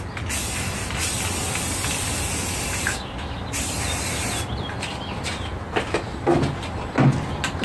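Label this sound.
spray can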